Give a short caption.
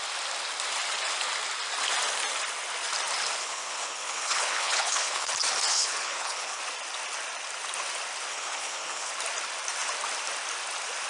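River running high and fast past the bank, a steady rush of water.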